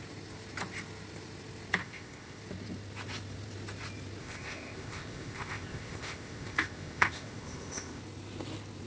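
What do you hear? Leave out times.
Kitchen knife dicing tomato and slicing paneer on a wooden chopping board: scattered light taps of the blade on the board, with a few sharper clicks. A steady low hum runs underneath.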